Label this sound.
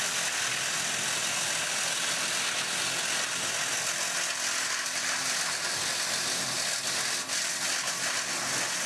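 woodchipper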